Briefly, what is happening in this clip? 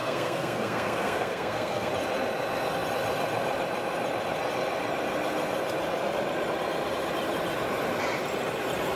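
Radio-controlled model trucks and machines running on their electric drives, making a steady whine of motors and gearboxes whose pitch wavers up and down with speed.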